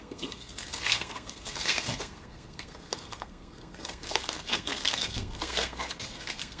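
Aluminium foil crinkling and rustling as it is peeled and unwrapped from around a small round metal cake tin, in several bouts with short pauses between them.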